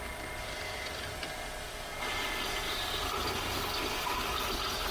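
Machine spindle running with a steady hum as its drill bit cuts into a metal tube; about two seconds in the cutting grows louder and rougher.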